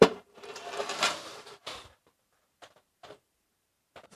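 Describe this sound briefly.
Sharp clicks and knocks of scooter parts being handled during disassembly.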